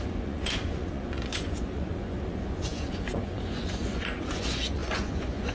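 A paper worksheet being handled and lifted, giving short scattered rustles and crinkles over a steady low room hum.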